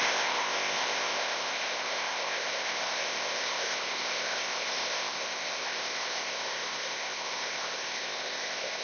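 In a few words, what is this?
waterfall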